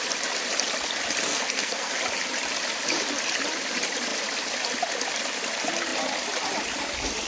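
Small rocky creek trickling and running over stones: a steady rush of shallow water.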